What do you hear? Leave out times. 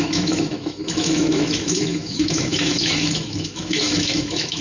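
Water running from a kitchen tap over a drinking glass being rinsed, pouring off the glass and splashing into the sink, the flow rising and falling as the glass is turned under it.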